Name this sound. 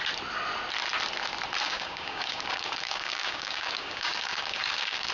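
plastic packaging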